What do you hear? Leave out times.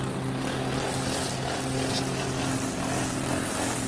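Gasoline walk-behind lawn mower engine running steadily at mowing speed, its hum growing fainter and louder again as the mower moves away and back.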